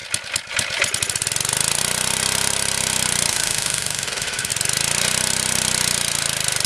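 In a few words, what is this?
tractor engine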